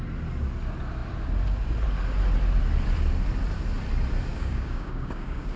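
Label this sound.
wind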